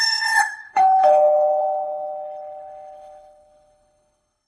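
The end of a rooster's crow, then a two-tone doorbell chime: a higher note and, a quarter second later, a lower one, ding-dong. It rings out and fades away over about three seconds.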